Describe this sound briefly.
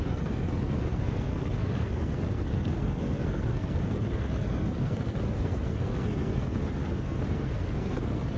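Single-engine light airplane's piston engine and propeller running at takeoff power through the takeoff roll and climb-out, heard from a microphone mounted outside under the wing, with wind rushing over it. The sound is a loud, steady, unbroken rumble.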